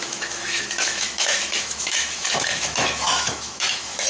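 Metal spoon clinking and scraping against a stainless steel mug while scooping out a thick chutney, a quick uneven run of sharp clinks from about a second in.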